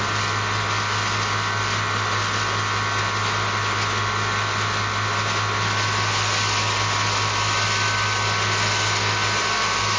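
High-pressure steam venting from a 400,000 BTU boiler's outlet pipe: a steady hiss, with a low hum underneath.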